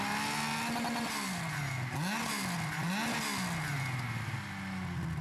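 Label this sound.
snowmobile engine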